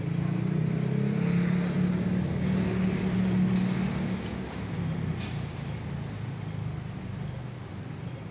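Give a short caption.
Street traffic.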